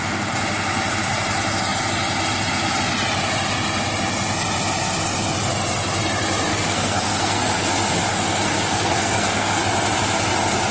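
Combine harvester's engine running steadily, a continuous low drone at an even level.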